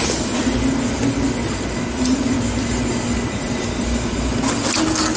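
Steady low hum and rumble of a fast-food restaurant's background, with a few short sharp crackles, the clearest about four and a half seconds in.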